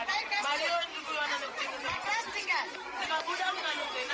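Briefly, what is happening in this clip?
A person talking steadily, the voice thin with the bass cut away, as from a phone or field recording.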